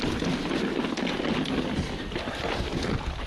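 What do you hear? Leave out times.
Mountain bike descending a rocky trail, heard from the bike: tyres crunching over stone and gravel, with frequent rattling clicks from the bike.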